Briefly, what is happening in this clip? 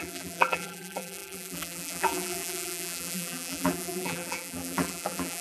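Chopped onion, garlic and green bell pepper sizzling in oil in an aluminium pot while a wooden spoon stirs them, knocking and scraping against the pot's sides and bottom many times.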